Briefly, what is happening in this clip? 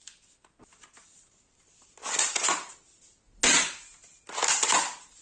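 Hard plastic clicks, snaps and rattles of a cheap toy Uzi BB gun being handled, as its magazine and action are worked: a couple of dozen separate sharp clicks and short rattles with gaps between them.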